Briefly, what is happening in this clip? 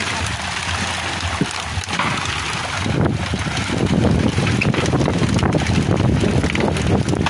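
Wind buffeting the microphone.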